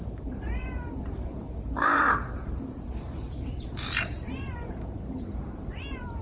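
Crows cawing three times, with harsh rasping calls; the loudest comes about two seconds in. Between them a cat gives three short meows that fall in pitch.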